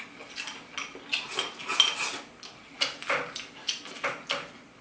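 Wooden chopsticks clicking and clinking against a small glass sauce bowl, with a brief ring about two seconds in, then close-miked chewing of a bite of steamed fish, in short irregular clicks and smacks.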